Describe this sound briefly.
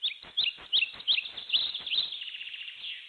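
A bird singing.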